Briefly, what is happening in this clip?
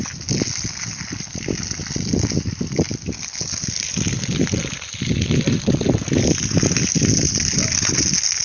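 Water spraying from a garden hose onto a vegetable bed.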